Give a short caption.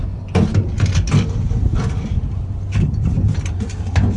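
Clanks and clicks of metal being handled at a sap tanker's rear compartment: the door and the stainless steel valve and hose coupling.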